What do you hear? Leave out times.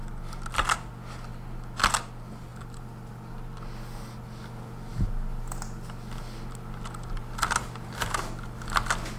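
Typing on a Redragon Kumara K552 mechanical keyboard with lubed Outemu Red switches: irregular clusters of sharp key clicks, over a steady low hum.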